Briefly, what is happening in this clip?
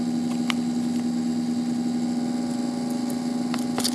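A crow pecking at and tugging a cardboard box among loose paper.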